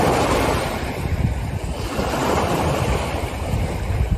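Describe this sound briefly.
Small sea waves breaking and washing up the shore.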